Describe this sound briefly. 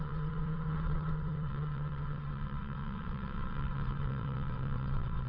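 Off-road race vehicle's engine heard from inside the cockpit while driving hard on a dirt trail, its pitch stepping up and down several times as the revs change.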